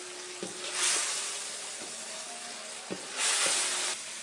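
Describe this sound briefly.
Stir-frying: about eight quick taps of a spatula against a bowl.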